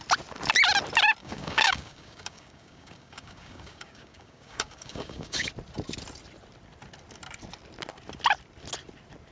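Handling noise of a tower CPU cooler being fitted: plastic push-pin mounts scraping and clicking as they are pressed into the motherboard's holes, one pin's tip splayed open so it is hard to seat. Short scratchy squeaks come about a half to one and a half seconds in, then scattered single clicks and knocks.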